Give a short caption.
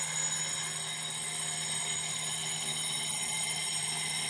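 Electric fire alarm bell ringing continuously with a steady, unchanging pitch, set off by a smoke detector that has been triggered with test smoke spray.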